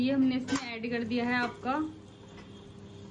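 Tomatoes and garlic, cumin and green-chilli paste frying in oil in an iron kadhai: a steady sizzle under a ladle stirring, heard on its own in the second half.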